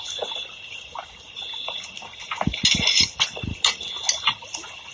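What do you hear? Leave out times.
Crickets chirping steadily in the night air.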